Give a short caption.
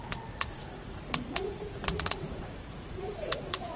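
Plastic buttons of a handheld TV remote control clicking as they are pressed, about a dozen faint clicks in irregular groups.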